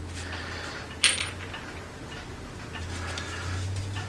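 Small metal furniture tacks clink together once, about a second in, with a brief high ring. Faint handling noise and a low steady hum lie underneath.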